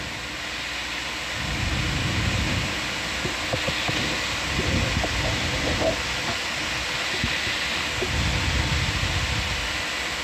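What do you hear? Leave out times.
Steady background hiss of control-room equipment.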